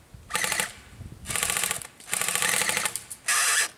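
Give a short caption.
Mounted electric airsoft gun firing on full auto in a long series of short bursts, each a rapid, even rattle of shots from the motor-driven gearbox, separated by brief pauses.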